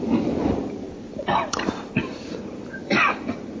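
A person coughing: two sharp coughs about a second and a half apart, with a smaller one between them.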